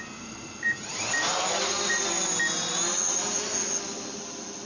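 DJI Mavic Pro quadcopter on DJI low-noise propellers spinning up and lifting off, its motors and propellers whining and rising in pitch about a second in, then easing off a little as it climbs. Short beeps sound several times over the first few seconds, the kind the DJI Go app gives at takeoff.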